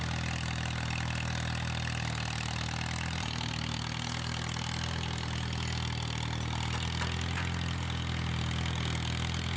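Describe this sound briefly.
Old farm tractor's engine being started.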